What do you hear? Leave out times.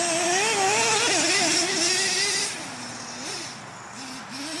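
Traxxas T-Maxx 3.3 nitro RC truck's small two-stroke nitro engine running steadily.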